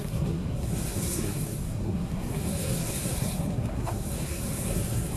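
Repeated hissing, each spell about a second long and coming about every two seconds, over a steady low rumble.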